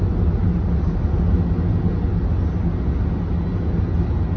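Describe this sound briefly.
Alstom Citadis X05 electric tram in motion, heard from inside the passenger car: a steady low rumble and hum.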